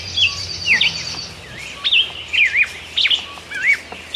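Small songbirds calling in woodland: many short, sharp whistled chirps that dip and rise in pitch, overlapping one another, with a high rapid trill for the first second and a half.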